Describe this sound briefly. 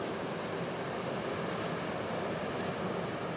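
Ocean surf breaking and washing over rocks, a continuous rush that swells and ebbs with the waves.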